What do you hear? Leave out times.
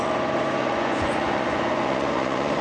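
Diesel engine of a red 70-65 crawler tractor running steadily at an even pitch.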